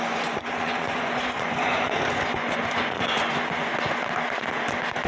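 A steady low hum with light, irregular clicks and taps: one about two seconds in, then a quick run of them over the last two seconds or so.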